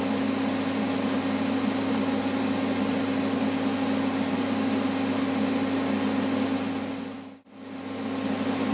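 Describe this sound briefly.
TIG welder running, with a steady low electrical hum.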